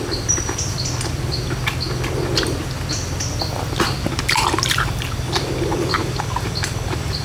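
Riverside forest ambience: short high chirps repeating a few times a second, from birds or insects, over a low steady hum. Two sharp clicks about halfway through are the loudest sounds.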